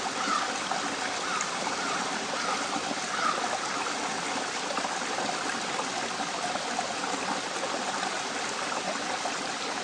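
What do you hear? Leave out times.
Small waterfall running over rock ledges into a pool: a steady rush of falling water.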